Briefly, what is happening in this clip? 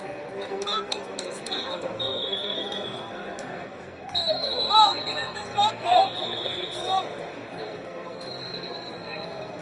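Wrestling arena ambience: scattered distant shouts from coaches and spectators, a few long high steady tones, and occasional thuds from the mats.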